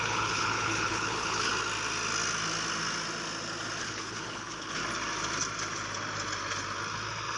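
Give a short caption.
Tractor diesel engine running steadily as it pulls a rotary tiller through the soil, with a steady hum under a wide churning hiss.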